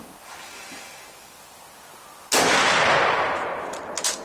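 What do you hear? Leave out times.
A single shot from a Mosin-Nagant M91/30 bolt-action rifle firing 7.62x54R surplus light ball, loud and sudden, with a long fading echo.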